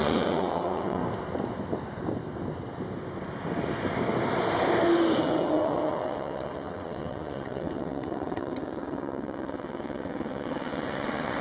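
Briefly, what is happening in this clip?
Wildland fire engines driving past one after another at highway speed.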